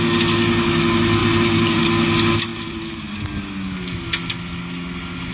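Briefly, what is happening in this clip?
Tractor engine and rear-mounted flail mulcher running under load with a steady pitch.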